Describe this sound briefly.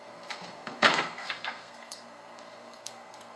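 Nuts and bolts being worked by hand along the flange of a fiberglass wing mold: scattered small clicks.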